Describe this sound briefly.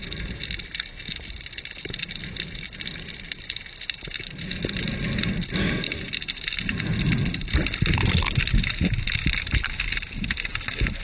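Underwater sound picked up by a diving camera: a steady crackle of many small clicks.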